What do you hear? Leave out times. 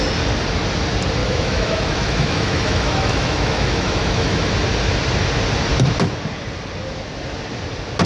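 Steady background noise.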